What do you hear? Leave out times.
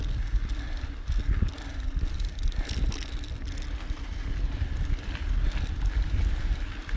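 Mountain bike being ridden along a dirt trail: a steady low rumble of tyres and wind, broken by frequent clicks and rattles from the bike over rough ground.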